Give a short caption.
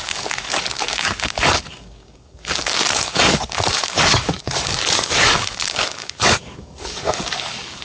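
Crunchy slime being squeezed and kneaded by hand, giving a dense run of sharp crackles and pops.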